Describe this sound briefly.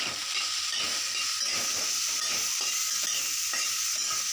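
Chopped okra sizzling in a hot aluminium wok.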